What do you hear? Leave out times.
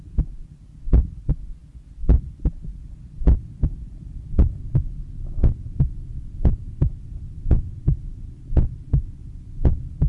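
A person's heartbeat on waking: a steady, even beat of low thuds over a constant low hum.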